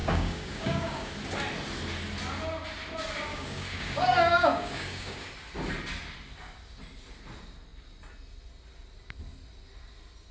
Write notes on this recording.
Being renovated house, Binaural recordings+Zoom H4n +Contact Mic.